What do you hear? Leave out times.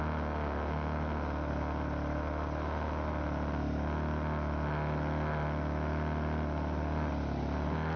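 Small dirt bike engine running at a steady pace while being ridden.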